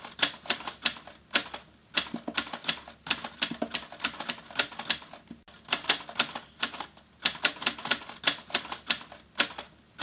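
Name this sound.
typing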